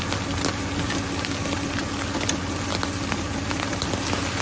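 Rain pattering with scattered drips ticking irregularly, over a steady low hum from a vehicle engine idling.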